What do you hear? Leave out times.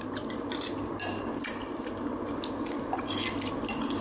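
Metal utensils clinking and scraping against cookware in irregular sharp knocks, over a steady background rush.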